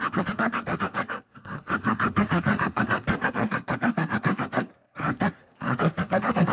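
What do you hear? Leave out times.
Small hand saw cutting through thin plywood.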